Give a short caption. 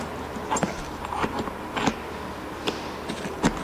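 Small, irregular metallic clicks and taps as a hose fitting is worked onto an aircraft's oxygen fill port with a small hand tool, over a steady low hum.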